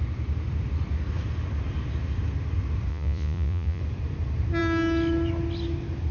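Horn of the Hitachi diesel-electric locomotive 4516 hauling the approaching train, one steady blast of a little over a second about four and a half seconds in, over a steady low rumble.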